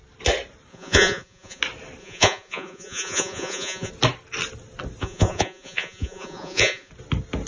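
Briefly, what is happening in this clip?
Hand-made foam and cardboard printing blocks being dabbed into a paint-soaked sponge ink pad and pressed on the table: a string of irregular soft taps and clicks, with a few sharper knocks spread through.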